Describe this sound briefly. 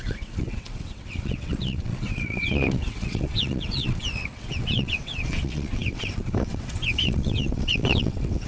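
Young hens calling in many short, high peeps and chirps, one after another, over a steady low rumble.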